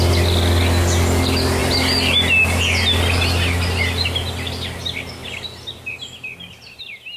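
A flock of small birds chirping in many short, quick calls over a low steady hum, the whole fading out to silence about two-thirds of the way through.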